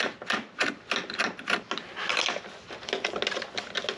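Ratcheting socket driver clicking in quick repeated strokes, about three clicks a second, as a bolt on a fish finder mounting bracket is backed out; the clicks come closer together and fainter near the end.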